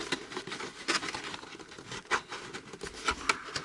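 Cardboard lid being worked off a tight-fitting model kit box: irregular scraping and rubbing of cardboard on cardboard, with scattered light taps and clicks.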